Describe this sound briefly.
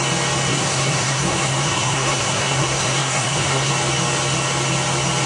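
Stand mixer running steadily, a constant motor hum with a whirring hiss, as it whips meringue.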